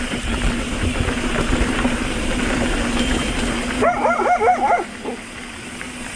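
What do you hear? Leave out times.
Mountain bike rolling down a dirt trail: steady tyre and drivetrain rumble with a low hum, rattles and wind on the microphone, and a few sharp clicks with short squeaks.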